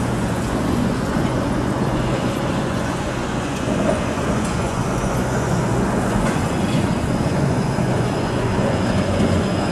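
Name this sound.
tram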